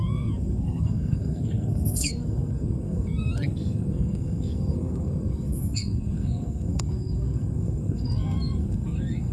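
Baby monkeys crying: short, high, arched squeaking calls in small runs of two or three, with a couple of sharper shrill downward cries, over a steady low rumble.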